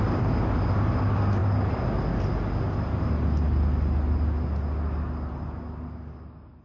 Marina Göcek, Turkey - 918b people leaving boats
As most of the boats are rented from Saturday to Saturday, this is the night when people start to move out - some of them early in the morning.
AB stereo recording (17cm) made with Sennheiser MKH 8020 on Sound Devices MixPre-6 II.